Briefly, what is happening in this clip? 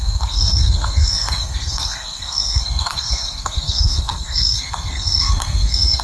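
A white-eared opossum chewing a bird.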